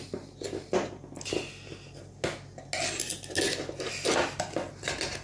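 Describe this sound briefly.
Oyster knife working against an oyster shell: irregular small scrapes and clicks of the metal blade on shell as the oyster is prised open.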